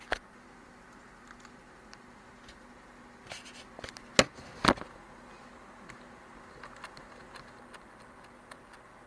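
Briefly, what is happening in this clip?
Scattered sharp clicks and light knocks over a faint steady hum.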